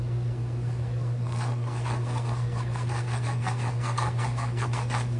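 Paintbrush scrubbing on a small canvas: a run of quick, faint, scratchy strokes, several a second, from about a second in until near the end, over a steady low hum.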